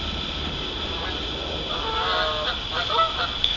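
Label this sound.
ambience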